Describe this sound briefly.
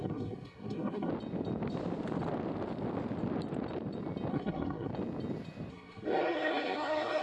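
CN freight locomotive's air horn.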